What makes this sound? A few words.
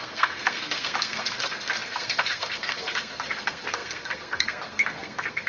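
applause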